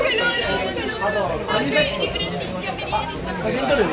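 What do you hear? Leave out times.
Several people talking over one another: lively group chatter.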